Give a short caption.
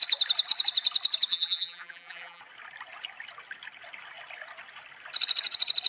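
A songbird singing a fast, unbroken run of identical high notes.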